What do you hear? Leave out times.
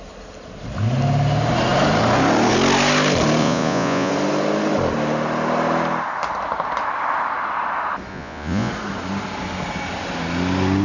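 Sports car engines accelerating hard through the gears as several cars pull away one after another, each gear a climbing note that drops at the shift.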